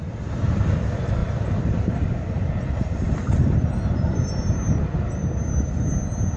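CSX local freight train moving away down the track, leaving a steady low rumble.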